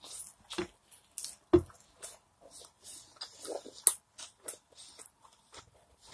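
A person chewing a mouthful of meat with the mouth closed, giving a string of irregular short smacks and clicks of the lips and tongue.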